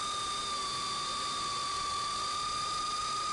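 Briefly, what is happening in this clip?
FPV quadcopter's brushless motors whining steadily at high throttle, heard from the onboard camera.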